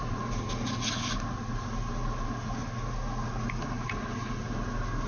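A paintbrush faintly scratching as it dabs paint into the joints of a cast hydrocal plaster brick model, over a steady low room hum, with one small sharp click about four seconds in.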